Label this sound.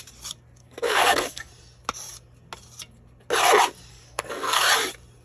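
paint scraping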